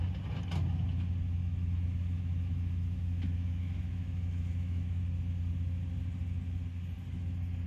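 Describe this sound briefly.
Komatsu PC210 LC hydraulic excavator's diesel engine running steadily as it digs and dumps earth.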